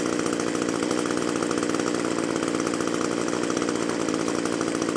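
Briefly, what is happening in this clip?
Echo string trimmer's small two-stroke engine idling steadily. The owner thinks it is running only on prime and needs a carburetor rebuild.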